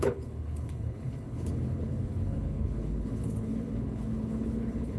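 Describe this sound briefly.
Cabin sound of a 2007 Daihatsu Terios TX with a manual gearbox being driven slowly along narrow streets: its 1.5-litre four-cylinder engine and the tyres make a steady low drone. Scattered knocks and rattles come through as the car goes over the uneven road.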